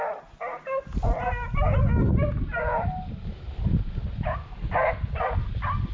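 A pack of beagles baying on a rabbit's trail, several hounds giving tongue at once. The calls thin to a few separate short bays in the middle, and the full pack chorus picks up again near the end.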